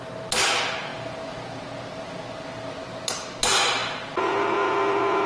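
Hammer striking a center punch into a steel plate: a sharp, briefly ringing strike, then a light tap and a second ringing strike. About four seconds in, a drill press motor is running with a steady hum.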